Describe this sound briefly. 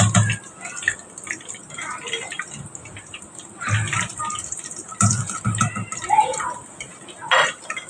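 A wire spider skimmer scraping and tapping against an iron kadhai as fried chicken wontons are lifted out of the oil, with oil dripping back into the pan.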